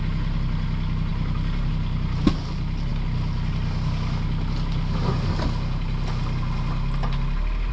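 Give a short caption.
Kubota U10 mini excavator's diesel engine running steadily.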